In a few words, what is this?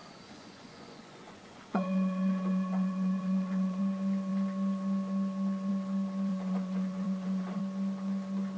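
tingsha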